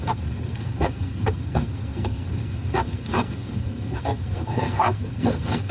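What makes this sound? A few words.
slime stirring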